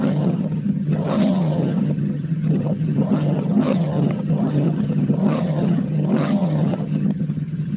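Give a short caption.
Yamaha R1 inline-four engine running through a Graves aftermarket carbon-fibre exhaust.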